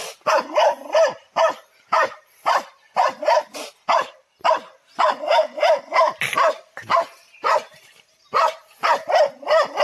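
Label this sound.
dog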